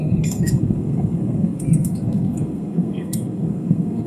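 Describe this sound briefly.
Airliner cabin noise during the climb after takeoff.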